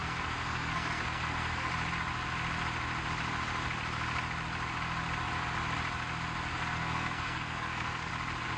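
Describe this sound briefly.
Fordson Dexta tractor engine running steadily as it pulls a plough through the field.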